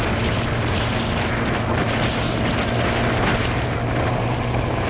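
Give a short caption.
Motorcycle engine running steadily at cruising speed, with wind rushing over the microphone.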